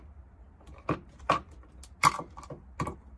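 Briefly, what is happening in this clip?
Small plastic tubs being nudged, flipped and tossed across a wooden hutch floor by pet lop rabbits: a long run of sharp, irregular knocks and clatters with short pauses between them.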